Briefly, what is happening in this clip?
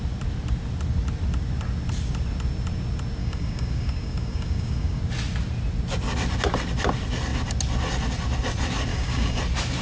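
Handling noise on a workbench.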